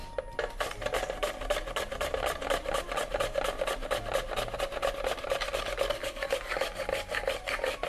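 Half an onion pushed rapidly back and forth across the blade of a plastic mandoline slicer, cutting paper-thin slices: a quick, even rasping, stroke after stroke.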